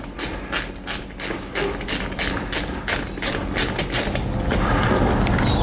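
Ratchet wrench clicking steadily, about three clicks a second, while backing out the seat-mounting bolt of a Harley-Davidson motorcycle; the clicking stops about four seconds in and a steady noise grows louder after it.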